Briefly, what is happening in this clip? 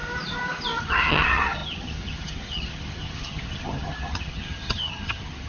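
Chickens clucking and small birds chirping, with two short, louder calls.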